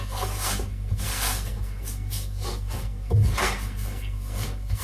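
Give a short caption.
Bread dough being kneaded by hand on a silicone baking mat: soft, repeated pressing and rubbing strokes.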